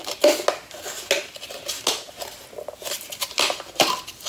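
Small plastic container of pomegranate seeds being handled, giving a string of irregular sharp clicks and crinkles.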